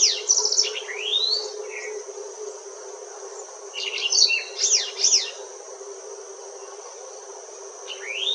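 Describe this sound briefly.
White-browed wagtail singing: four short bursts of sharp whistled notes, each made of quick rising sweeps and fast downward strokes. A steady high-pitched insect drone runs underneath.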